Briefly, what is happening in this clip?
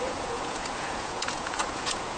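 Scattered light clicks and taps of hard plastic parts being handled: a plastic alarm box base and its battery pack being fitted together.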